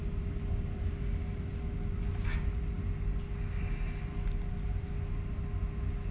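Steady low machinery rumble with a constant hum, such as the pumps and filtration of a large aquarium tank.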